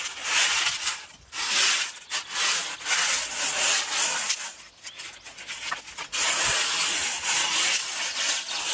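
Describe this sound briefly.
Pebbles and small stones clicking against each other and on a hard plastic tray as they are set down by hand.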